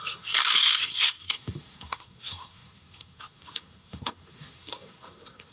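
Small plastic LEGO pieces clattering as a hand rummages through a tray of loose parts for about a second and a half, then a few scattered light clicks of pieces being handled, with one sharper click about four seconds in.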